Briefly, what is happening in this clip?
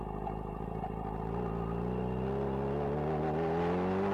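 Yamaha R6's inline-four engine under way.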